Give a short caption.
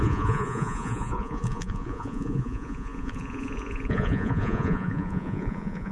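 Underwater sound of scuba diving: divers' exhaled regulator bubbles rumbling and gurgling, with a low steady hum beneath. The character changes abruptly a few times, at edit cuts between shots.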